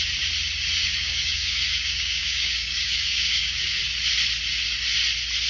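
Chorus of night insects singing, a steady high-pitched drone with a steady low hum underneath.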